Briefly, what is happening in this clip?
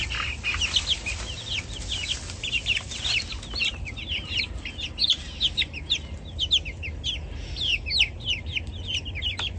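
A flock of young American Bresse chicks peeping continuously, many short falling chirps overlapping one another, with a steady low rumble underneath.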